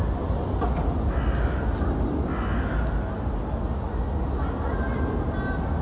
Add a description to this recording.
Low planes pass by so regularly that they mark the time. The next arrives in five minutes. In June 2012 Tegel airport is to close and planes will no longer fly here. Will the people be disturbed by their absence?